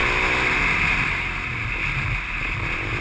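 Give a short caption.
KTM 390 Duke's single-cylinder engine under way.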